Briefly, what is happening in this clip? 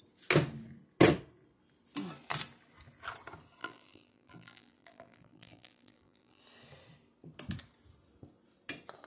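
Cookware being handled while chuck eye steak fries: about eight sharp clanks and knocks of a glass pan lid and metal utensils against the frying pans, with faint sizzling between them.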